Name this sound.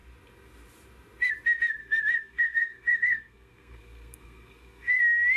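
whistling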